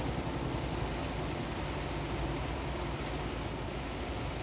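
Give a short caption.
Steady road noise inside a semi truck's cab on a rain-soaked highway: a low engine drone under the hiss of tyres running through standing water and rain.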